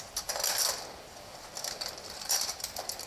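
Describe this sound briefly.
Climbing gear clinking and rattling on a harness in irregular small metallic clicks, with scuffs of body and clothing against the rock as the climber squeezes through a tight chimney; a few louder clinks stand out.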